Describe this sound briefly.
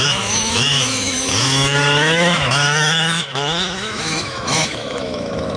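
Small two-stroke petrol engines of 1/5-scale RC cars running, revving up and down over and over as the cars accelerate and slow, their pitch rising and falling; at times two engine notes overlap.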